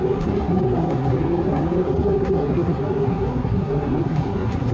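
Cabin noise inside a moving bus: a steady rumble of road and running gear, with a steady hum that fades out near the end and light rattles.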